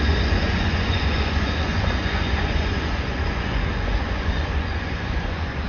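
Distant diesel trains running steadily, mostly a low rumble with a faint, steady high-pitched tone above it.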